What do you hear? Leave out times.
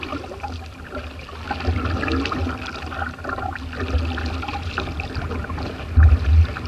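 Canoe paddling on open water: irregular paddle splashes and water sloshing against the hull.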